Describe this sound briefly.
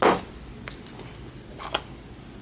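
A few light knocks and taps from a cardboard trading-card box being handled.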